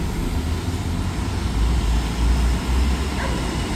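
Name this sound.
traffic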